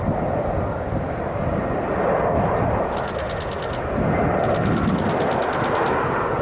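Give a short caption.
Turbofan engines of a Vueling Airbus A320-family airliner on final approach.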